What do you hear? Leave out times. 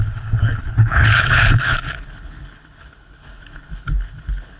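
Wind buffeting an outdoor camera microphone in gusts.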